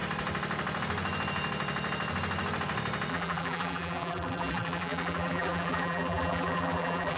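Tractor engine running steadily with an even low throb. About five seconds in, a louder, higher-pitched layer of engine or machine noise joins it.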